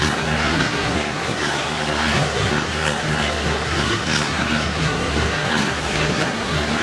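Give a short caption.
Radio-controlled aerobatic helicopter flying close by, its main rotor and motor giving a loud, steady whir whose pitch wavers slightly as it holds a tail-down hover.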